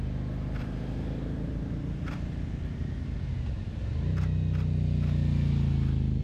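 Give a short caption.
Motor vehicle engines passing through a road bend one after another, their engine notes rising and falling in pitch. The sound changes abruptly a few times.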